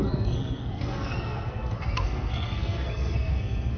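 Shoes squeaking on a badminton court floor in a large hall, short high squeaks again and again, with one sharp shuttlecock hit about two seconds in.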